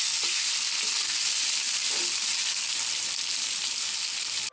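Battered ridge gourd pieces frying in a small pot of hot oil: a steady sizzling hiss that cuts off suddenly near the end.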